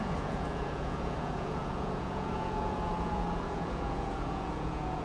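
Cummins ISLe8.9 diesel and ZF 6HP604C automatic gearbox of an Enviro500 double-deck bus running under way, heard inside the passenger cabin as a steady low rumble with road noise. A faint whine drifts slowly down in pitch through the second half.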